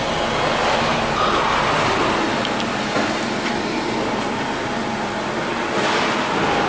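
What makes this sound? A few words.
engine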